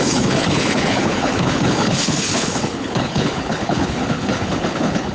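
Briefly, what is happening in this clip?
Bombardier R62A subway train pulling away past the platform: steel wheels clacking over rail joints.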